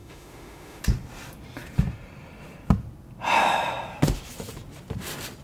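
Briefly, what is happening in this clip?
A cardboard toy box being handled and opened: scattered taps and knocks on the box, a knife cutting the tape seals.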